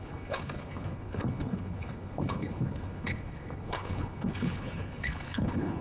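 Badminton rally: rackets striking the shuttlecock back and forth, a sharp hit about every second, with shoes squeaking on the court.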